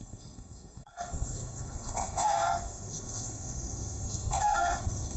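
Chickens calling: two short, loud calls about two seconds apart over a steady background.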